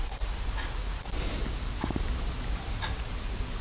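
Computer mouse clicking a few times, about once a second, over a faint low hum.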